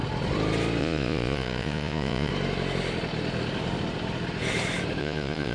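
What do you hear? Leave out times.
Motorcycle engine running steadily at low speed, with a constant low hum, mixed with road and wind noise on the camera mic.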